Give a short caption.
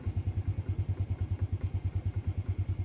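Honda Wave 100's small single-cylinder four-stroke engine idling just after starting.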